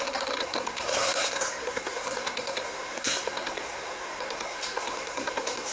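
A Ragdoll kitten playing on a tile floor: irregular rapid light clicks of claws and a small toy on the tiles as it pounces and bats, with brief scuffs of scrabbling about a second in and after three seconds.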